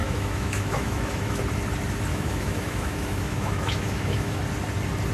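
Koi pond water trickling and bubbling over a steady low hum, with scattered small ticks and two sharper clicks near the end.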